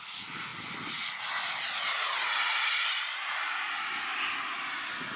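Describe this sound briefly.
Turbine whine of a large-scale radio-controlled Me 262 model jet making a low fast pass.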